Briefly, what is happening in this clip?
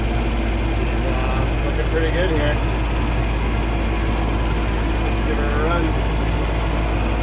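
John Deere 2210 compact tractor's three-cylinder diesel running steadily with the PTO engaged, driving the front-mount snowblower as it throws snow, heard from inside the cab.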